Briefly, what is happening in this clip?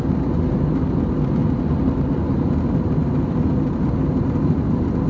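Steady jet engine and airflow roar inside an airliner's cabin in flight, with faint steady hums running through it.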